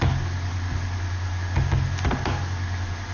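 Sharp computer-mouse clicks, six in all, some in quick pairs, over a steady low electrical hum.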